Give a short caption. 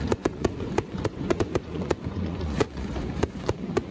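Aerial fireworks display: deep booms of bursting shells under a string of sharp, irregular cracks and pops.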